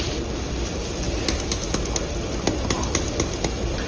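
Ground cumin shaken from a plastic flip-cap spice jar into a pot, making faint, irregular light ticks and taps over a low hiss.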